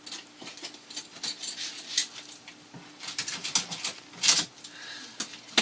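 Irregular small clicks and rustles close to the microphone, the loudest about four and a half seconds in and again just before the end, over a faint steady hum.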